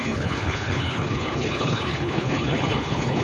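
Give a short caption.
A steady, loud low rumble runs throughout, with indistinct voices heard now and then.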